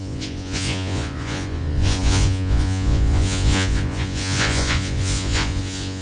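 Sheets of paper handled and shifted by hand: scattered soft crinkles and rustles, with a low rumble from about one and a half seconds in to about four and a half, over a faint steady hum.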